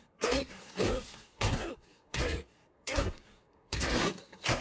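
A beating: about seven punch impacts, one every half second to a second, each with a short pained grunt that falls in pitch.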